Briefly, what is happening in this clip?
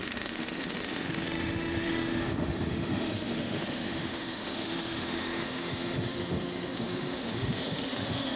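Yamaha RX-King two-stroke single-cylinder motorcycles running at road speed in a group, a steady engine drone that rises and falls in pitch now and then.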